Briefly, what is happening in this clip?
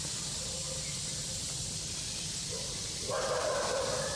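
Outdoor woodland ambience.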